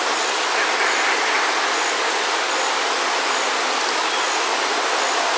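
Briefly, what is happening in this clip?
Steady rain falling, an even hiss.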